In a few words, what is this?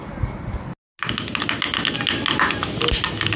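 mustard seeds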